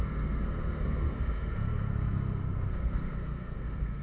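Motorcycle engine running steadily while riding, its note shifting a little about one and a half seconds in.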